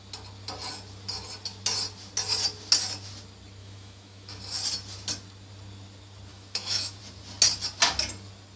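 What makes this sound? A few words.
griddle scraping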